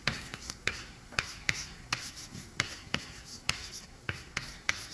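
Chalk tapping and scraping on a blackboard as an equation is written out: a string of faint, sharp, unevenly spaced taps, about two or three a second.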